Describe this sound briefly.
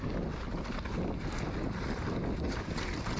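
Mountain bike descending a rocky singletrack at speed: wind buffeting the camera microphone over the rumble and rattle of tyres, chain and suspension chattering across stones.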